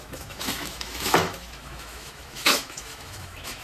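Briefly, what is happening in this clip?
Person sniffing and blowing her nose into a paper tissue, heard close up.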